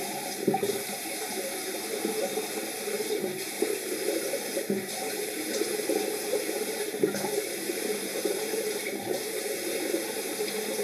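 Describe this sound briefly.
Tap running steadily into a bathroom sink, with irregular splashing as water is scooped up by hand to rinse the face.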